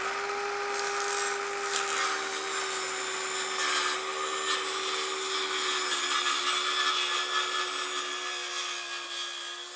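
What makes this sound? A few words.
circular saw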